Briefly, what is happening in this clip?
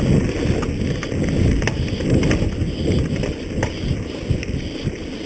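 Wind buffeting the microphone, with a dense run of small rattles and knocks.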